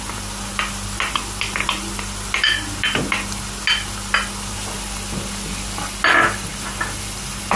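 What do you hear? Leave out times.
A wooden spoon stirring chopped onion and green pepper in a nonstick frying pan, tapping and scraping against the pan at irregular moments, over a faint sizzle of the vegetables frying in butter and oil.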